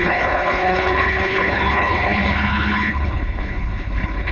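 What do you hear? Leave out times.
Race car engine heard from inside the cabin, run hard through the gears. Its pitch climbs in each gear and drops back at each upshift.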